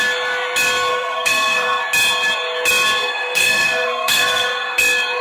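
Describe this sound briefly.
A large bell.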